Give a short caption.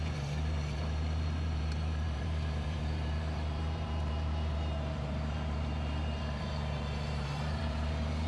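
Bobcat MT55 mini track loader's diesel engine running steadily as the machine digs and drives on its rubber tracks.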